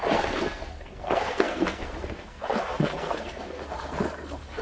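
Water splashing and gurgling around a small boat moving on a river, in irregular strokes over a steady low rumble. The sound drops out completely for a moment at the very start.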